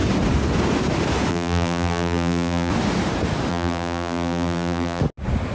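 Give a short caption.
Rough sea surf breaking and washing over rocks, a steady rushing roar.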